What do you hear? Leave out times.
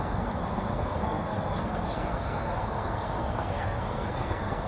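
Steady low rumbling background noise.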